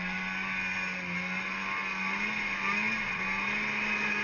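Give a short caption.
Arctic Cat snowmobile engine running under the rider, heard from on board.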